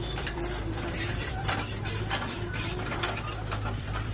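Mini excavator's diesel engine running steadily, with scattered short clinks and knocks of metal and stone.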